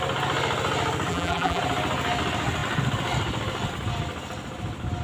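An engine running with a rapid, steady low pulsing, growing fainter in the last couple of seconds.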